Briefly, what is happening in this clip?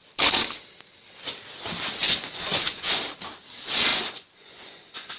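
Handling noise.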